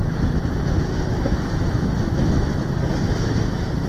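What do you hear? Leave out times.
Steady wind rush over a helmet-mounted action camera's microphone on a moving motorcycle, mixed with road and vehicle noise.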